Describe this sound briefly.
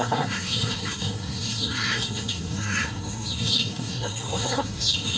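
A flock of domestic hens clucking on and off while they forage and peck at the ground, with a few louder calls among the soft clucks.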